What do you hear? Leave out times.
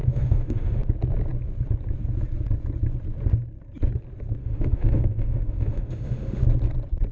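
Mountain bike descending a dirt trail: steady rumble of wind and trail vibration on the bike-mounted camera's microphone, with frequent rattles and knocks from the bike over rough ground.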